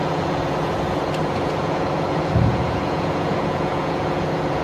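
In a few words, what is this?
machinery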